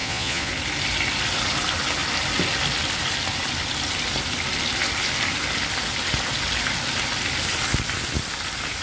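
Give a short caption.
Salted fish pieces sizzling and crackling in hot oil in a frying pan.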